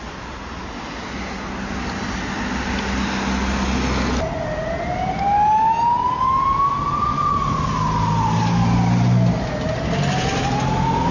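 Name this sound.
siren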